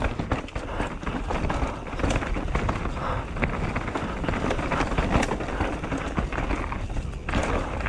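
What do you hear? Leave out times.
Mountain bike descending a rocky dirt trail at speed: a steady rumble of tyres over dirt and stones, broken by many quick knocks and rattles from the bike as it hits rocks and roots.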